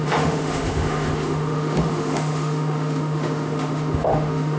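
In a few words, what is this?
induction cooker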